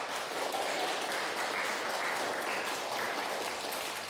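A group of children applauding after a speech, with steady clapping from many hands that eases off a little near the end.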